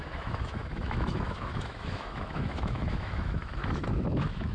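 Mountain bike rolling fast down a dirt singletrack: tyres running over dirt and pine needles, with scattered knocks and rattles of the bike over bumps, under steady wind rush on the microphone.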